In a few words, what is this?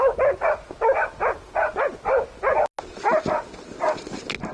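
dog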